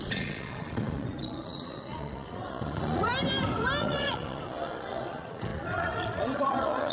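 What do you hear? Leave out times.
Youth basketball game on a hardwood court.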